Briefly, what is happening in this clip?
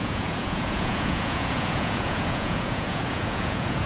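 The Grand River rushing steadily: a loud, even roar of fast-flowing water.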